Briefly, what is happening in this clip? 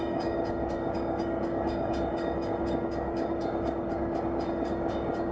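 Diesel locomotive engine running with a steady drone.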